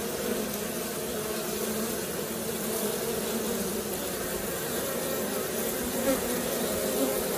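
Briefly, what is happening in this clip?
Steady, low buzzing hum of many European honeybees (Apis mellifera) at the hive entrance, their wingbeats blending into one drone as foragers fly in and land.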